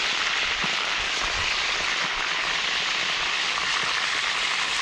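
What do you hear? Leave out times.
Chicken pieces sizzling steadily in hot oil in a wide pan, being turned with metal tongs.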